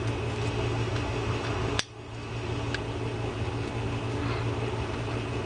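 Steady low mechanical hum in the background, with a few faint light clicks as the metal reel side plate and gear are handled and fitted onto the spool. One sharper click comes a little over one and a half seconds in.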